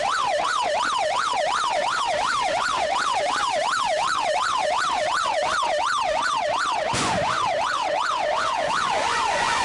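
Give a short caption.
Vehicle siren on a fast yelp.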